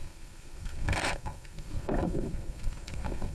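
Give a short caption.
Wind buffeting the camera's microphone on an open boat, a loud low rumble, with a few knocks.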